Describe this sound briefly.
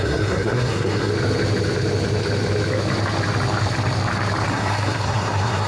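Chicken curry boiling in an aluminium pan, a steady bubbling and crackling as the gravy reduces and thickens.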